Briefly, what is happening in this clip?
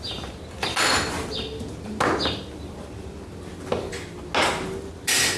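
Rubber spline being pressed into a mosquito-screen frame's channel with a spline roller, giving six short, sharp scraping and clicking sounds.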